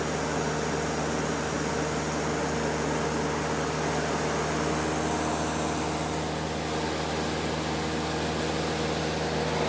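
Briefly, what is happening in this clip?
Cessna 152's four-cylinder Lycoming piston engine and propeller droning steadily in cruise flight, heard inside the cabin with airflow noise.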